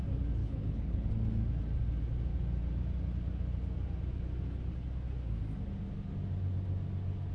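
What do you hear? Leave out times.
Volvo 8900LE city bus under way, heard from inside: the diesel engine's low drone over road rumble.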